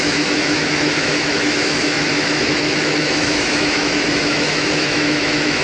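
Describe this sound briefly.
Date paste grinding machine running steadily, its rotor turning against the stator to grind dates fed from the hopper into paste: a loud, even whir with a steady low hum.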